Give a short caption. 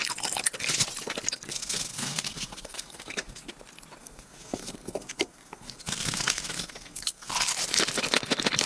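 Close-miked ASMR eating sounds.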